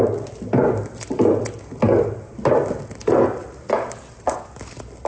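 Recorded footsteps from a stereo demonstration LP played back over loudspeakers: a steady walking pace of about one and a half steps a second, growing fainter near the end.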